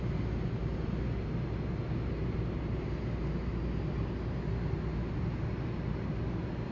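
Steady, even low rumble with a hiss above it, filling a large ice rink, while water is sprayed from a hose onto the ice.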